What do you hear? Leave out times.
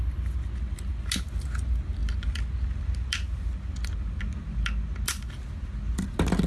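Glock 17 pistol parts clicking and clinking as they are handled and fitted together by hand: a few separate sharp clicks.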